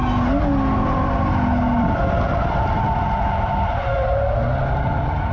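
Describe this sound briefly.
BMW E30's M50B25 non-VANOS straight-six engine being driven hard in a drift, revs rising and falling over and over, with the tyres skidding and squealing, heard from on board.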